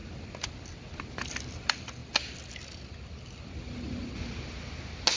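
Plastic toy blaster gun being handled: a few sharp clicks between about half a second and two and a half seconds in, then one louder crack near the end as it is fired.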